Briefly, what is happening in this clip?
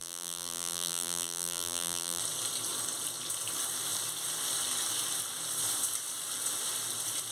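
Prawns sizzling in hot oil in a kadai, starting suddenly as they go into the pan and going on steadily as they are lightly fried.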